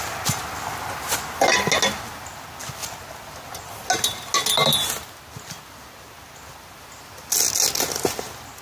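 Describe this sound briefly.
Metal cot-frame legs and tubes clinking and knocking together in several short clusters as they are handled, with dry leaves crunching and rustling underfoot.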